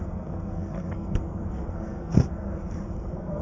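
Steady low hum inside a truck cab, with a few faint clicks and one short knock a little past halfway.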